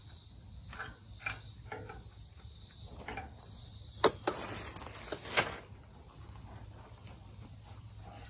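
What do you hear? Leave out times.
A ratchet wrench and socket clicking and knocking in scattered short strokes as bolts on a tractor's three-point hitch bracket are tightened. Under it runs a steady high-pitched insect chorus.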